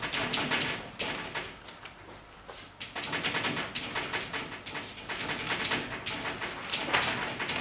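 Chalk tapping and scraping on a blackboard as words are written: a quick, irregular run of clicks and strokes, easing off briefly about one and a half seconds in.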